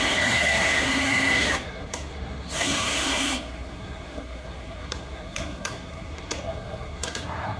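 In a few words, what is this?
cordless drill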